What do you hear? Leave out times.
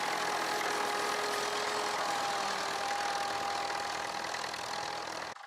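Vintage tractor engine labouring steadily as it pulls a plough through the ground, with a wavering whine over the drone.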